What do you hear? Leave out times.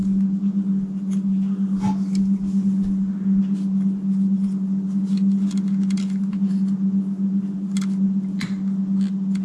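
Light clicks and taps of small plastic and rubber parts being handled and pressed into a plastic LCD housing, over a steady low hum.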